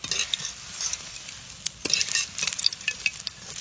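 Cabbage pakoras sizzling and crackling in hot frying oil in an aluminium kadai, with a wire mesh skimmer scraping through the pan as the fried pakoras are lifted out. The crackling gets busier about two seconds in.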